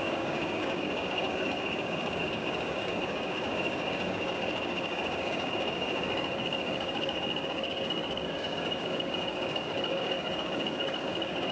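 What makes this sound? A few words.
diesel locomotive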